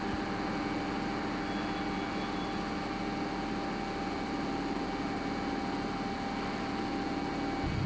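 Steady machine hum with a thin high tone over it, from a standing HÉV MXA electric multiple unit. Near the end, wind buffets the microphone with loud, uneven rumbling.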